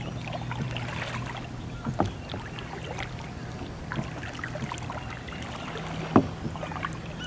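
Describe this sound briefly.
Sit-on-top plastic kayak on the water: scattered knocks against the hull and light water sounds over a steady low hum.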